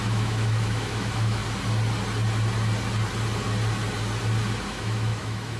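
A fan running: a steady low electrical hum with an even rush of air.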